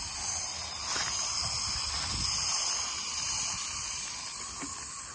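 Aerosol can of foam hissing as foam is sprayed onto a wooden board: a steady hiss that swells and then eases off.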